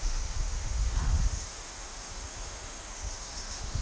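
Forest ambience: a low, uneven rumble through the first second and a half, then a small bird's rapid series of short, high, falling chirps near the end.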